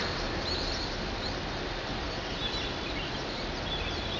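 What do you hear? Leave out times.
Small birds chirping at dawn: many short, high calls repeating on and off, over a steady low rumble.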